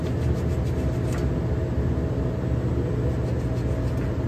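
Steady low hum of running HVAC equipment, with a faint steady whine over it and a few light clicks.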